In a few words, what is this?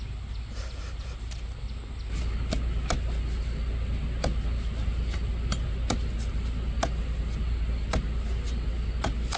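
knocking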